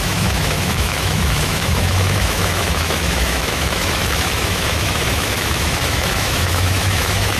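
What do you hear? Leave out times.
Steady rain falling and splashing on hard surfaces, a dense, even hiss, with a low, uneven rumble underneath.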